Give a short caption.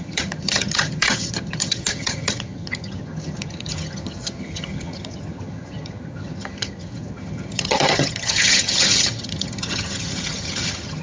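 Plastic shrink wrap being peeled and torn off a DVD case.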